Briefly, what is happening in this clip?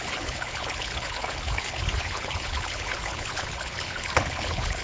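Steady trickling and splashing of water in a koi pond.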